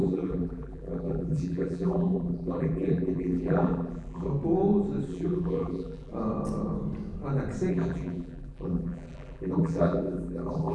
Centre, Ottignies-Louvain-la-Neuve, Belgique - A course of mass media
In the big Agora auditoire, a course about mass media.